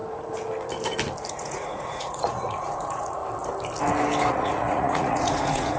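Wet, squishy sounds of chopsticks lifting sauce-coated jjolmyeon noodles from a ceramic bowl, with a single sharp click about two and a half seconds in.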